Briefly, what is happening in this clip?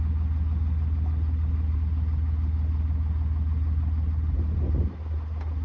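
Tractor engine idling steadily with a constant low hum.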